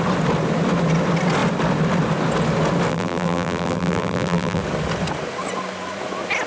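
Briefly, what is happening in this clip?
Toyota Land Cruiser driving on a rough gravel track, heard from inside the cab: steady engine and tyre noise with frequent small knocks and rattles.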